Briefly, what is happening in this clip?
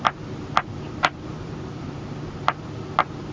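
Kitchen knife chopping on a cutting board.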